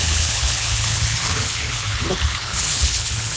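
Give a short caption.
Whole chicken sizzling steadily on a hot comal, with a low uneven rumble underneath.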